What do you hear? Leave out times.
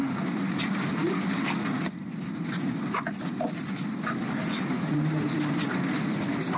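Indistinct murmur of many voices, students talking among themselves in a classroom, with a few sharp clicks.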